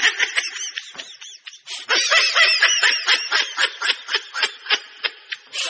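Snickering laughter: a run of quick, evenly spaced giggles, about four a second, breaking off briefly about one and a half seconds in and then going on.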